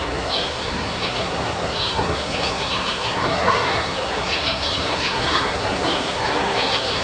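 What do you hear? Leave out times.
House sparrows chirping, many short chirps scattered throughout, over steady background noise.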